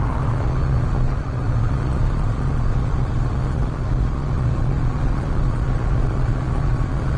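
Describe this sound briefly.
Kawasaki W800's air-cooled parallel-twin engine running steadily under way, heard from the rider's seat.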